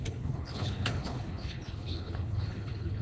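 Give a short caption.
Baby monkey making many short, high-pitched chirping squeaks, each sliding down in pitch, over a faint low hum.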